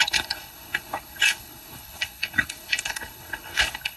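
Scattered light clicks and taps of a plastic scale-model car body and chassis being handled and shifted in the hands, with one sharper click a little before the end.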